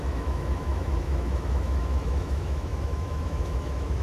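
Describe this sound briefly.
Diesel freight locomotives passing at close range, their engines making a deep rumble throughout.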